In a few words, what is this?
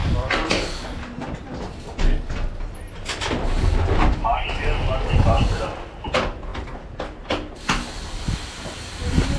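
mountain bike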